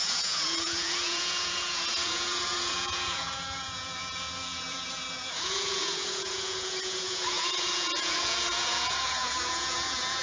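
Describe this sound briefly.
Huina 580 RC excavator's electric drive motors whining as it digs. The pitch jumps between levels and slides up and down as the boom, arm, bucket and swing functions start and stop.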